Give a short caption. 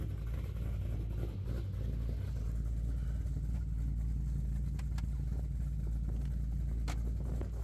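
Pontiac G8 GXP's cammed LS3 V8 idling through a straight-piped exhaust, a steady, deep, choppy idle from the aggressive camshaft.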